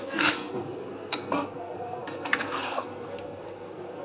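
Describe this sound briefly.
A spatula scraping and stirring chicken pieces through thick gravy in a pan, four scraping strokes over a steady background hum.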